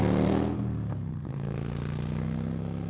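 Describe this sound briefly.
An engine starts suddenly after a few clicks and runs loudly, its pitch rising as it revs up and holding steady.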